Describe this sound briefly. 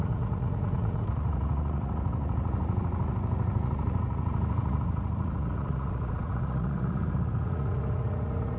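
Single-engine propeller plane's engine and propeller at takeoff power, heard from inside the cabin during the takeoff roll and climb-out.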